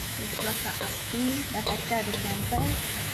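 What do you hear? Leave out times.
Sliced unripe durian and anchovies sizzling in hot oil in a wok, with a metal spatula scraping and clinking against the wok at irregular intervals as the food is stirred and turned. A few short squeals come from the spatula scraping the metal.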